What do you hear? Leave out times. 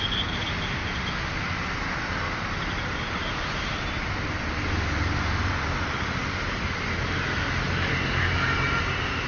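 Airliner engines running on the airfield, a continuous rushing noise.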